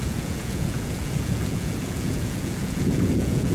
Soundscapes > Urban
14th September 2025 thunderstorm. Two thunders and rain. Recorded by SONY ICD-UX 512 stereo dictaphone.
field-recording, rain, storm, thunder, thunderstorm